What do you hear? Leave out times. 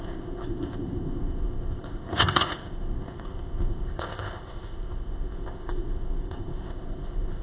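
Floral pick machine crimping metal picks onto artificial flower stems.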